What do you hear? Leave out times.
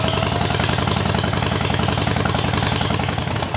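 2015 Harley-Davidson Sportster 72's air-cooled 1200 cc V-twin running at warm idle.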